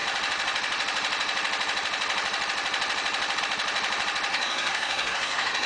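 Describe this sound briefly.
Riding-mower engine, swapped into a John Deere 160 from a 170, idling unevenly.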